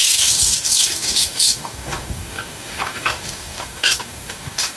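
Aluminum foil crinkling as it is pressed and smoothed onto a metal baking sheet, dying away about two seconds in; a few faint taps follow.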